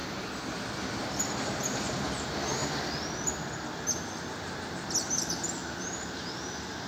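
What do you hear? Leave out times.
Steady outdoor background rumble of distant traffic.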